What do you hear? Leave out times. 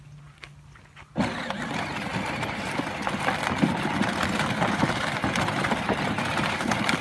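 Child's battery-powered ride-on toy quad driving over dry dirt and brush, its plastic wheels crunching and rattling with an uneven bumping.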